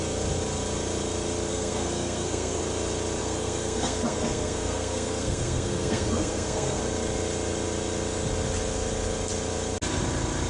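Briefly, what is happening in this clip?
Air compressor running.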